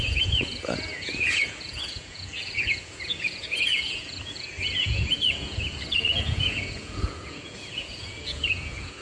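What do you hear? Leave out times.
Morning chorus of many small birds chirping continuously over a steady high insect drone.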